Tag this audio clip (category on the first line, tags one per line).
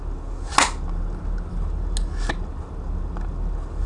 Sound effects > Objects / House appliances
Blue-brand
Blue-Snowball
close
lantern
lift
light
luminar
open
outdoor